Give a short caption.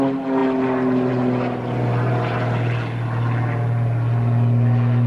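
Single-engine propeller aerobatic plane flying manoeuvres overhead. Its engine and propeller drone rises and falls in pitch several times.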